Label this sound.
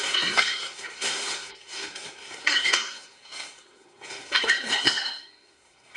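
metal parts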